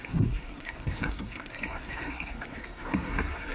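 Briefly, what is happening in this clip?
Kayak paddle strokes in calm river water.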